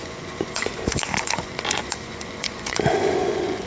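Handling noise: a scatter of light, sharp clicks and ticks over about two seconds, then a faint rustle near the end.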